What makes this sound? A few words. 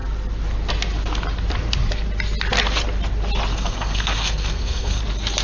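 writing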